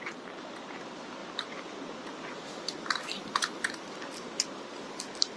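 Steady rushing of a mountain stream, with a scatter of short sharp clicks and crunches that grows busier about halfway through.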